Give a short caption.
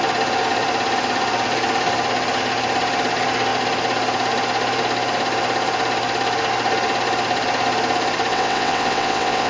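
Film projector running: a steady mechanical whirr and clatter with a constant hum, unchanging throughout.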